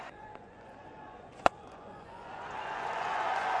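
A cricket bat strikes the ball once with a sharp crack, about one and a half seconds in. The crowd's cheer then swells over the next two seconds as the shot runs away.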